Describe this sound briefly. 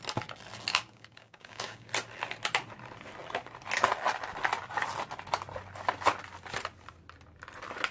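Beyblade Burst toy packaging, cardboard box and plastic wrapping, being handled and opened: irregular crinkling and crackling with many sharp clicks.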